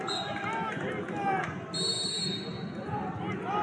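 Busy wrestling-hall background of overlapping voices from coaches and spectators, with a few short, high-pitched steady tones cutting in, the longest about two seconds in.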